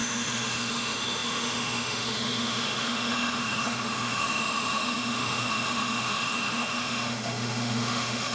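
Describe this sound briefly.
Bandsaw running and cutting through the cured epoxy overhang on the edge of an oak table top: a steady motor hum with a whine. Later the pitch wavers and shifts as a power tool works the edge.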